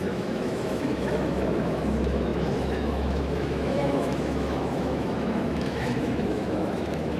Berlin, Französischer Dom, Deutschland - Raumklang
Vor einem Konzert